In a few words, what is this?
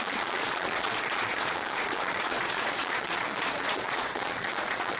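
applause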